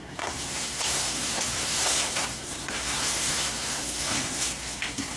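Close-miked eating sounds: chewing and slurping from a small plastic cup, with a few light clicks of chopsticks against the plastic containers.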